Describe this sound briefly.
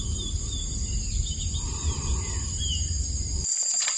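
Insects droning steadily at two high pitches, with scattered bird chirps and a few soft knocks.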